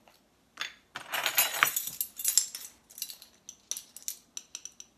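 Metal lid unscrewed from a glass salt shaker with a grating scrape, then a run of light clicks and metallic clinks from a metal measuring spoon as salt is measured out.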